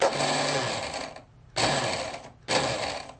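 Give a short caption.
Braun immersion blender motor driving its mini food processor attachment, run in four short pulses to grind dry cheese balls down to a powder. A click as the motor is seated comes first, and the last pulse is the longest.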